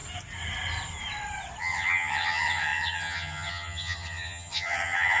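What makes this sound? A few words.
rooster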